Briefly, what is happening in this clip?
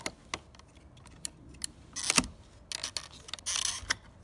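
A flathead screwdriver prying at the plastic clips of a fuel sending unit on a fuel pump assembly: a run of small irregular clicks and ticks.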